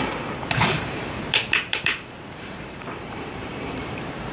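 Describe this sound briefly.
Hands handling and clicking together the plastic housing parts of a small LED inspection lamp: scattered sharp clicks and light knocks.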